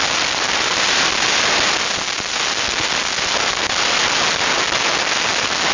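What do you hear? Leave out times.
Mountain bike riding fast along a dirt forest trail: a continuous, dense crackling rattle and rush as the tyres run over the dirt and leaves and the bike shakes.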